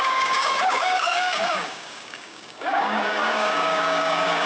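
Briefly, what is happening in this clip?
Pro Boat Sonicwake RC boat's brushless electric motor whining at speed, its pitch wavering as the throttle changes.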